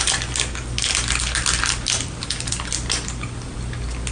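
Crisp, irregular crackling and crunching of an almond baklava and its thin plastic tray being handled and bitten, busiest in the first two seconds and thinning out after.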